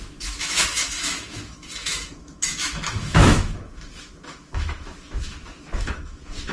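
Kitchen drawer opened and shut while a fork is fetched: scraping and clattering, a loud knock about halfway through, then a few softer thumps.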